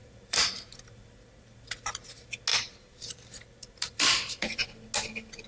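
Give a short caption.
Wooden parts of a Ugears Card Holder model kit being handled and pressed into their slots: irregular sharp clicks and knocks of wood on wood, with quiet gaps between.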